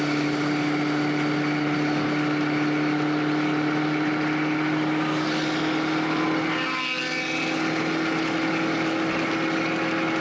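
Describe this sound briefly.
A vehicle engine running on the move.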